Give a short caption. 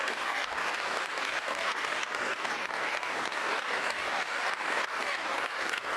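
Large audience applauding, a dense, even clapping that keeps up without a break.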